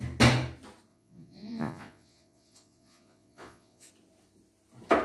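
Two sharp thumps of a hand date stamp pressed down onto paper on a tabletop, about five seconds apart, with a few lighter knocks between.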